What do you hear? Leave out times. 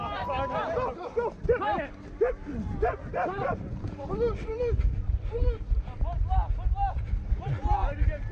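Wind rumbling on a body-worn camera's microphone.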